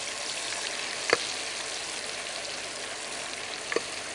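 Battered chicken pieces deep-frying in a pot of hot oil, a steady bubbling sizzle just after the meat has gone in. Two short clicks cut through it, one about a second in and one near the end.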